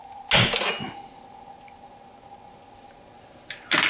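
Gas stove burner under a wok being lit: a sharp ignition burst about half a second in, a faint steady tone behind it, and another short burst near the end.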